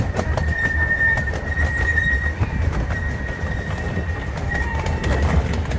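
Open riding cars of a miniature railway rolling along the track: a steady low rumble with many quick clicks from the wheels, and a steady high squeal that fades about two seconds in and comes back near the end.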